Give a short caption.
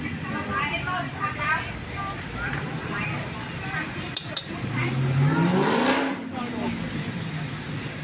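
Busy street-food stall sounds: a metal spatula scraping and stirring food sizzling in a steel wok.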